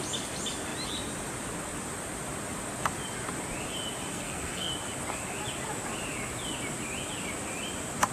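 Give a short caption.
Outdoor summer ambience: insects droning in a steady high pitch that shifts step-wise a couple of times, with small birds chirping in short runs and a few sharp clicks.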